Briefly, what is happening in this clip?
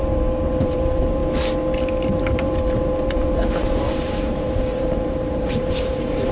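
Bass boat's electric trolling motor running with a steady hum over a low rumble.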